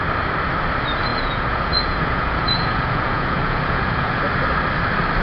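Motorcycle running at low speed in slow traffic on a wet road, heard from the rider's own camera: a steady low rumble under even road and wind noise. A few short high chirps come between about a half and two and a half seconds in.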